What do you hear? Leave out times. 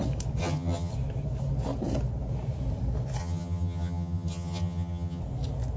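Slime being kneaded and pressed into baby powder on a tabletop.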